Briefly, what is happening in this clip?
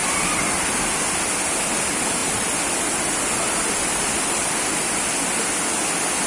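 Steady rushing of a waterfall, an even roar of falling water.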